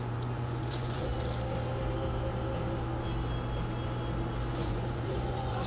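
Plastic garment bags rustling and clothes hangers sliding along a metal clothes rack as clothes are flipped through, over a steady low hum.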